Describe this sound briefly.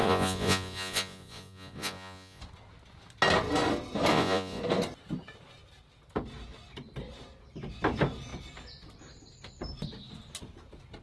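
Small birds chirping, with one short trill, between wooden knocks, thunks and spells of clattering handling noise from pallet-wood boards being moved.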